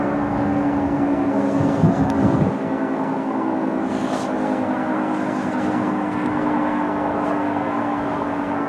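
Federal Signal 2T22 dual-tone outdoor warning siren sounding its steady alert chord during a monthly test: several held tones that drift slightly lower in pitch.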